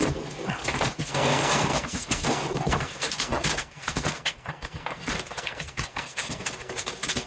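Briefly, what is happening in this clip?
Hammer driving small nails into the thin fibreboard back panel of an IKEA PAX wardrobe carcass: quick runs of sharp taps, over and over, with a few short pauses.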